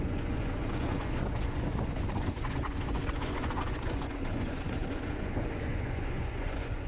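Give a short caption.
Mountain bike riding down a trail: wind rumbling on the camera microphone and tyres rolling over dirt and stones, with frequent knocks and rattles from the bike over bumps.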